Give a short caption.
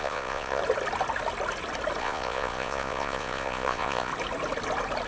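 River water flowing over a stony bed, heard through a submerged camera's microphone: a steady rush of water full of small crackles.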